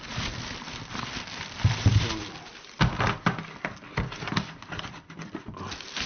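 Plastic bags rustling and crackling, with a few knocks, as bagged food is handled.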